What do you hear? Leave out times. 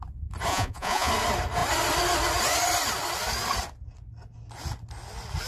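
Power tool spinning an E12 Torx socket on a long extension to undo a BMW N52 engine mount bolt. A few light metallic clicks as the socket is fitted.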